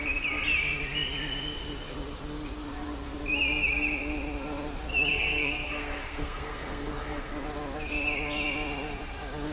path of seasons, march forest, piramida - bumblebee, dry leaves